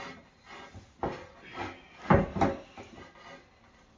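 A few separate knocks and bumps, the loudest a pair in quick succession a little past two seconds in.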